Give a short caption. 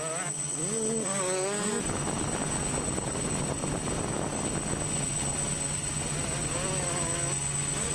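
A camera drone's propellers and motors hum steadily, with a constant high whine.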